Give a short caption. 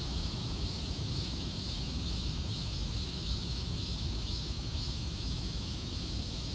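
Cicadas buzzing in a continuous high drone that holds steady throughout, with road traffic rumbling low underneath.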